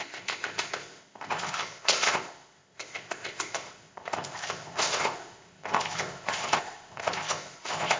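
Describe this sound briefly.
Sundstrand adding machine being worked.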